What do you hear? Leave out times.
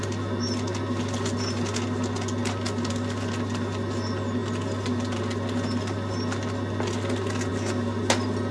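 Gas boiler running, its flue fan giving a steady hum through the wall-mounted flue terminal.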